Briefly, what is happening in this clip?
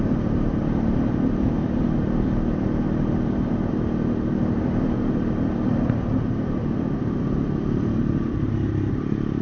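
MRF 140 RC pit bike's 140 cc single-cylinder engine running while ridden.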